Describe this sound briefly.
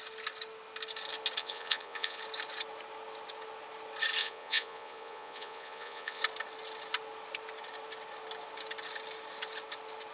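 Hard plastic parts of a 1987 G.I. Joe Defiant launch gantry toy clicking and rubbing as they are handled and worked apart.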